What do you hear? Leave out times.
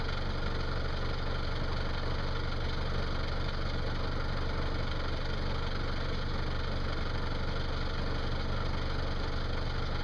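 John Deere tractor engine idling steadily, heard from the tractor's seat.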